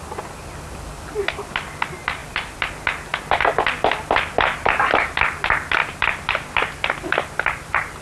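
A few people clapping their hands: single claps at first, about three a second, thickening into denser overlapping claps in the middle, then thinning and stopping shortly before the end.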